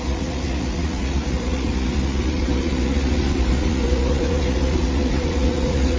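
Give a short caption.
Semi-automatic powder coating line running: a steady machine hum with a constant mid-pitched tone over a low rumble, from the spray booth's equipment and fans.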